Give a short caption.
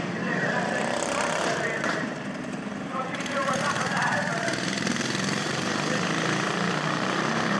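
Racing ride-on lawn mower engines running past.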